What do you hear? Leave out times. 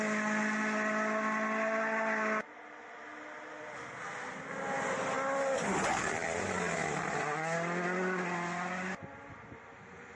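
Rally car engines running hard at high revs in several short clips, one cut after another. The pitch drops and climbs again as the cars lift, shift and brake.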